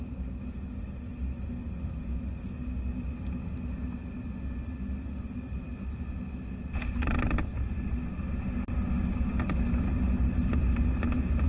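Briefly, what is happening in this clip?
Airbus A319 cabin noise on final approach: a steady drone of the twin jet engines and airflow with a deep rumble.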